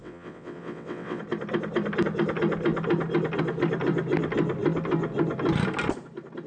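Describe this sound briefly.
2.5 HP United hit-and-miss engine running through a newly fitted muffler.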